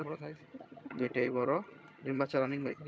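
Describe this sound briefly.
Domestic pigeons cooing, several separate coos, with human voices mixed in.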